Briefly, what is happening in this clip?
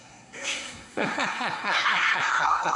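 A young girl laughing hard.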